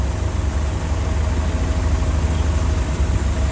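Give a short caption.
A heavy vehicle's engine running steadily with a low rumble.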